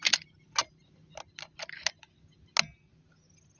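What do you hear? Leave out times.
Small birds chirping over a steady low outdoor background.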